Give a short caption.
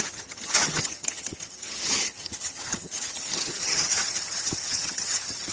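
Close rustling and crinkling of dry leaf litter and grass as a hand reaches in and picks a mushroom from the forest floor.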